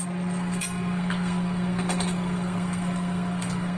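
Sharp metal clicks and clinks as the lid assembly of a stainless steel closed-cup flash point tester is handled and fitted onto its cup: two clear ones near the start, then fainter ones. A steady low hum sits underneath.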